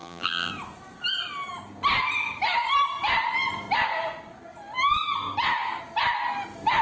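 Labrador puppy yelping over and over in short, high-pitched cries that drop in pitch, a few spaced calls at first, then about two a second from about one and a half seconds in. The puppy is crying to be fed.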